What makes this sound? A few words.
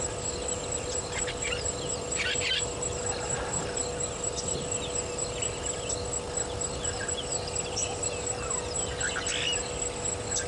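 bird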